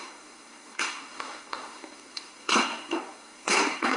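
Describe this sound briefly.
Sneaker soles stomping and grinding on a small plastic-and-metal toy truck lying on a board: irregular sharp thuds and cracks of breaking plastic.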